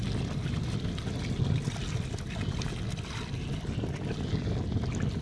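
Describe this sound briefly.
Wind buffeting the microphone outdoors: a loud, steady low rumble of noise with no clear tone in it.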